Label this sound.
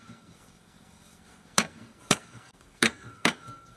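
cleaver chopping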